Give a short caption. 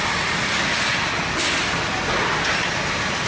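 Industrial tunnel baking oven running: a steady mechanical hum with a few sharp knocks scattered through it.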